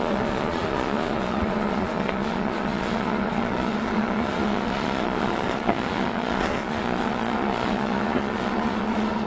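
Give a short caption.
Milan Metro M5 driverless train running through a tunnel: a steady rumble of wheels on rail with a humming motor tone and a couple of brief knocks.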